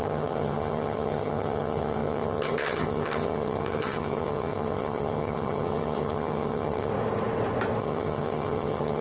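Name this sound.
pot and utensil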